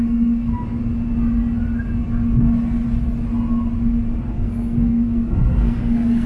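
Airport rail link train heard from inside the carriage while running between stations: a steady low hum on one pitch over the rumble of the wheels on the track.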